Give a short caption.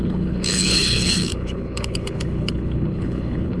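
Outboard motor running steadily at trolling speed, a low drone, while a line-counter trolling reel is cranked against a hooked fish, with scattered clicks.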